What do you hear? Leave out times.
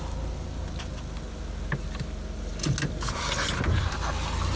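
Car driving slowly over a bumpy dirt road, heard from inside the cabin.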